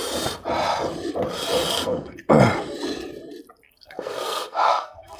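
Wet squishing and rubbing as a hand mashes and mixes rice with fish curry gravy on a plate, with close chewing and mouth noises. A sharp, louder sound comes about two and a half seconds in.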